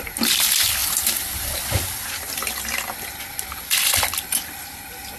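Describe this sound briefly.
Water sloshing and dripping as soaked wheat grains are rubbed and washed by hand in a plastic bowl, with scattered small splashes and clicks.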